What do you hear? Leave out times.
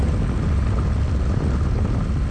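Single-seat turbine-powered experimental helicopter in flight, heard from inside the cockpit. A steady, loud low rumble runs throughout, with thin steady whining tones above it.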